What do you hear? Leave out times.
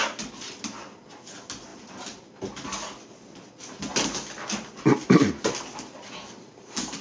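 Two dogs play-fighting.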